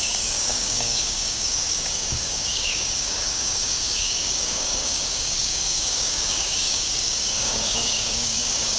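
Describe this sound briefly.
Summer woodland ambience.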